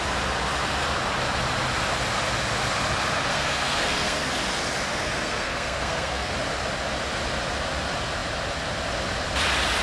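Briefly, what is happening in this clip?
Cars driving slowly through deep floodwater, tyres pushing and splashing through it over a steady rush of water, with engines humming underneath.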